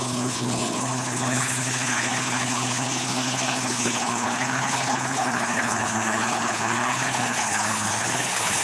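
Volvo truck's diesel engine at full throttle, pulling a weight-transfer sled and pouring out black smoke. The engine holds a steady, loud note, then its pitch sags a couple of times near the end as the load pulls it down.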